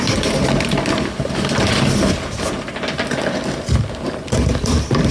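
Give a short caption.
Corrugated cardboard shipping box being handled, its flaps rustling and scraping.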